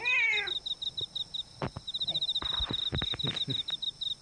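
A domestic cat gives one short meow near the start, its pitch bending down at the end. Behind it runs a high, rapid, even chirping, and a handful of sharp knocks come in the middle.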